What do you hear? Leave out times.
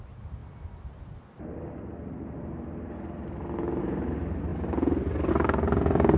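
Helicopter flying low overhead.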